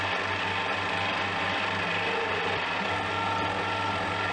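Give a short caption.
Mini lathe running with a steady gear whine while a carbide insert cuts tool steel.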